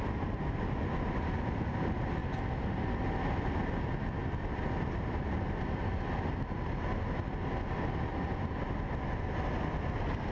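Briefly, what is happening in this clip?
ATV (quad) engine running steadily at a cruising pace, with the rumble of tyres rolling over a gravel track.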